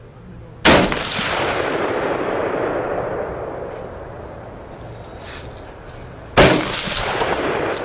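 Two rifle shots from a Ruger American bolt-action rifle in .308 Winchester, about half a second in and nearly six seconds later, each followed by a long echo that rolls away over a few seconds. A quick run of sharp clicks comes near the end.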